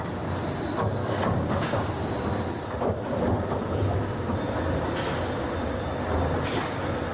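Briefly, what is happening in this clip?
Steel roll forming line running: a steady mechanical hum with a thin high whine, broken by irregular knocks.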